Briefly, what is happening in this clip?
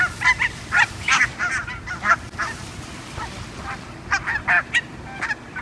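A flock of barnacle geese calling: many short, sharp honks overlapping one another with hardly a break.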